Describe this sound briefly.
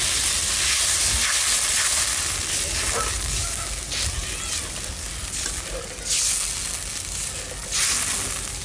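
Hot oil and masala in a metal kadai sizzling hard as water is poured in over frying fish.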